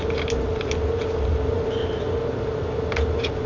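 Small scattered clicks and ticks of a precision screwdriver turning screws inside an open MacBook Pro's aluminium case, with one sharper click about three seconds in, over a steady hum.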